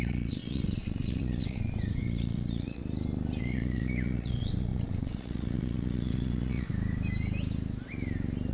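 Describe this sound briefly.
A sleeping kitten purring close up.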